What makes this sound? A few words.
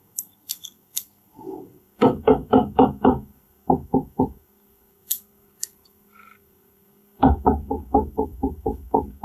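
hammer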